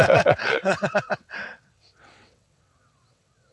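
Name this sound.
golf putt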